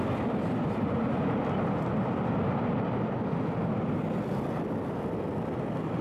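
Airbus A320-214's twin jet engines running at high power as the airliner rolls away down the runway, a loud steady roar that slowly fades.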